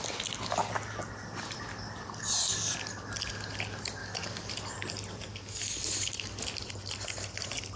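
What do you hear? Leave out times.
Small dog (Maltese) gnawing and chewing a dog chew, with irregular wet clicks and crunches from its teeth.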